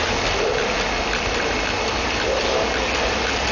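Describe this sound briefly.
Vintage wall clock movement ticking steadily as its escapement runs, light regular ticks over a steady background hiss.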